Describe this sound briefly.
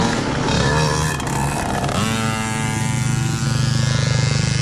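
Small engines of several kids' mini dirt bikes running and revving, their pitch rising and falling as they pull away.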